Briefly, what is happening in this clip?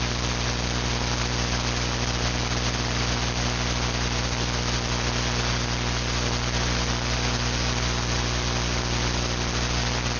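Steady electrical mains hum with hiss and a thin high whine, the recording fault the uploader warns about.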